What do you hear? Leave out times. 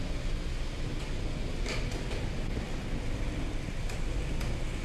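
Model trains running on the layout's track: a steady rolling hiss and rumble, with a few light clicks.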